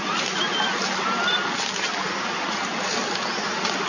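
Outdoor background ambience: a steady hiss with a constant thin high-pitched whine, a few short faint chirps and a couple of soft clicks.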